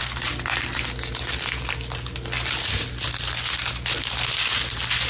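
Small plastic bags of diamond painting drills crinkling as they are handled and laid out in a row, a run of irregular light crackles and rustles.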